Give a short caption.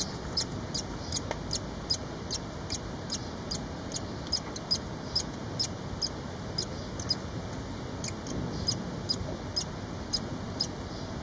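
Five-day-old barn swallow nestlings peeping.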